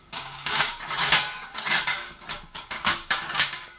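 Handling noise from a padded nylon stove carry bag as a flat panel is moved and laid inside it: a run of irregular rustles, scrapes and light clatter, loudest about a second in and dying away near the end.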